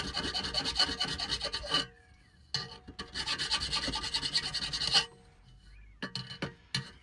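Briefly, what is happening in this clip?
Hand file rasping against a polished metal tube in short runs of strokes with pauses between them.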